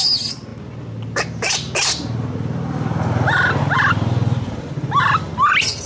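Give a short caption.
Baby macaque crying.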